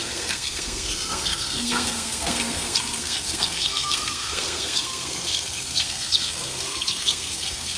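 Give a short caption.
Goats bleating faintly now and then, with many small scattered clicks and taps.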